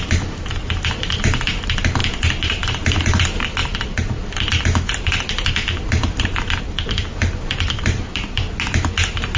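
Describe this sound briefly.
Typing on a Mode Sonnet custom mechanical keyboard with an FR4 plate, lubed NovelKeys Cream Dreams linear switches, lubed stabilizers and full foam.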